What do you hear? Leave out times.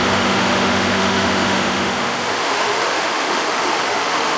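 Rushing surf and wind.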